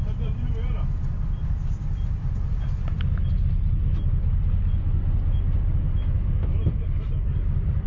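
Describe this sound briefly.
Steady low rumble of a coach bus engine heard from inside the passenger cabin, with faint passenger voices now and then.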